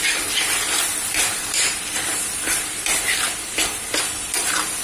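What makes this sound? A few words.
stirring spoon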